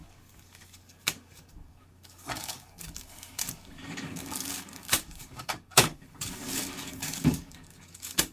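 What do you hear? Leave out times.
Trading card packs and their foil wrappers being handled: scattered clicks and taps.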